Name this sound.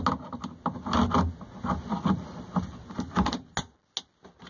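pliers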